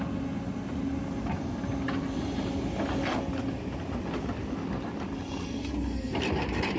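JCB excavator's diesel engine running steadily under load while its bucket digs into rocky hillside soil. There is one sharp knock of stone a little before halfway, then several knocks and scrapes of rock close together near the end.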